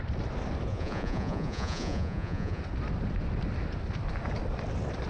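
Wind buffeting the microphone of a bike-mounted or helmet-mounted action camera as a mountain bike rolls fast over a dirt singletrack, with tyre noise and small rattles and clicks from the bike. A brief hiss comes about one and a half seconds in.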